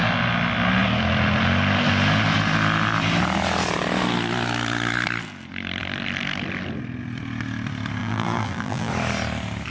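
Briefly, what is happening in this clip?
Motorcycle engines revving hard as the bikes launch and accelerate down a drag strip, pitch climbing and dropping back at each gear change.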